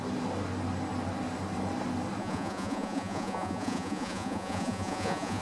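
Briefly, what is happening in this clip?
Lift car travelling in its shaft, heard from on top of the car: a steady mechanical hum with the rush of the car running along its guide rails and a few clicks and knocks.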